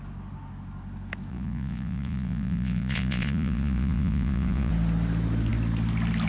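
A low, steady motor hum that grows louder over the first few seconds and then holds, with a few faint clicks around the middle.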